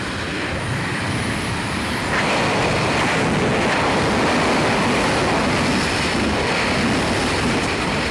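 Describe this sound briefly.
Freefall wind rushing hard over the camera's microphone.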